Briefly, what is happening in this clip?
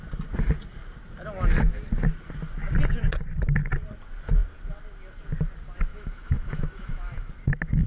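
Water slapping and splashing against a sailing catamaran's hull as it moves through choppy sea, with wind rumbling on the microphone. Irregular sharp knocks and splashes come throughout.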